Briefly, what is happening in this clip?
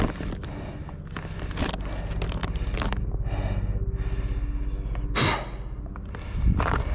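A runner's hard breathing, in uneven puffs, mixed with footfalls and small knocks.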